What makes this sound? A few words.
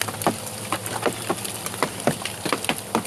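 sleet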